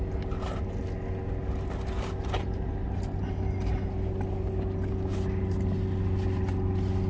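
Steady low hum of a car idling, heard inside its closed cabin, with faint scattered clicks of chewing and a paper burger wrapper being handled.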